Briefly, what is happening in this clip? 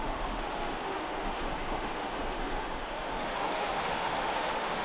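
Small freestone mountain stream running over rocks: a steady rush of water.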